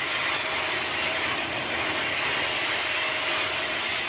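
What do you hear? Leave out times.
Freight train's covered hopper cars rolling past close by: a steady rush of steel wheels on rail.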